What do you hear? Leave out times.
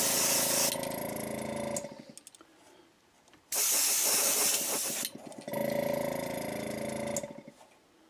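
Small airbrush compressor running with the airbrush spraying paint in short bursts of hiss.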